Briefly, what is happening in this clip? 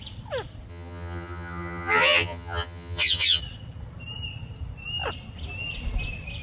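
Rose-ringed (Indian ringneck) parakeets calling.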